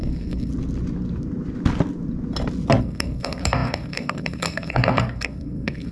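A metal spoon stirring thick beer batter in a ceramic bowl, clinking and scraping against the bowl in quick irregular clicks from about two seconds in.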